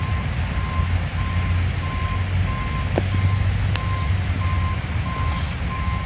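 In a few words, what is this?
backup alarm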